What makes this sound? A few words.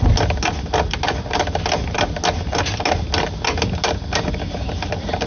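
ratchet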